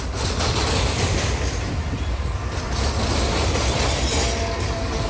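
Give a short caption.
Intermodal freight train passing close by: steel wheels rumbling and clacking steadily as trailer flatcars and double-stack container cars roll past.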